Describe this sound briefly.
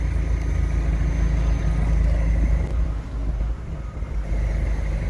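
Car tyre rolling slowly over small objects on asphalt.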